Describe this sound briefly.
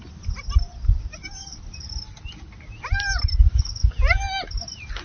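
Goats bleating.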